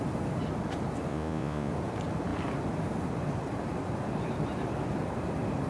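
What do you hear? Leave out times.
Steady low wind noise buffeting the microphone, with a few faint clicks.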